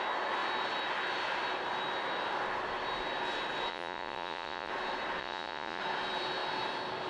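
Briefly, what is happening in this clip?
All Nippon Airways Boeing 777-200ER's twin jet engines at takeoff thrust as it lifts off and climbs out: a loud, steady jet roar with high whining tones that slowly fades.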